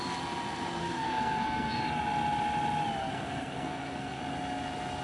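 Electric motors and propellers of a large four-engine model Hercules airplane running with a steady whine that drops in pitch about half a second in and again about two and a half seconds in.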